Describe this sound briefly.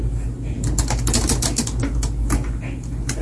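Typing on a laptop keyboard, keys clicking in quick runs broken by short pauses, over a faint steady low hum.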